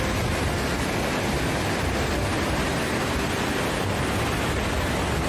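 Dynjandi waterfall and its white-water cascades: a steady rush of falling and tumbling water with a strong low rumble.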